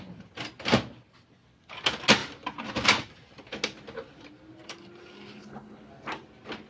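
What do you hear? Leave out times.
Plastic clicks, snaps and knocks of a laser printer's covers and paper tray being handled and pushed shut, in irregular bursts.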